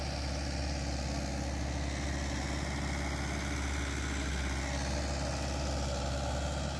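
Mahindra 575 XP Plus tractor's four-cylinder diesel engine running steadily under load, pulling a cultivator weighed down by men standing on it. The engine speed holds even without bogging down.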